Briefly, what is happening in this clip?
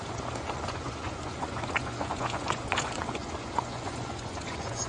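Beef shank broth boiling hard in an enameled pot, a steady bubbling with small pops and clicks, while a metal ladle skims off the scum.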